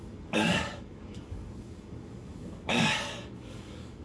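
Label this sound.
cough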